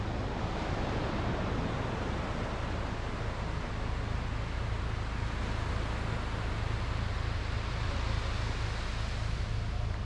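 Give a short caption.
Sea surf breaking and washing up on a sandy beach, a continuous rushing noise, with a low wind rumble on the microphone.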